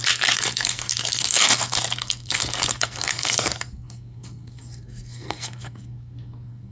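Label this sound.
booster pack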